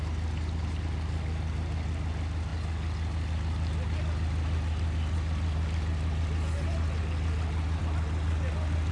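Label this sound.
boat engine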